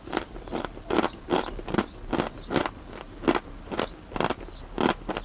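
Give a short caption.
Chalk being bitten and chewed close to the microphone.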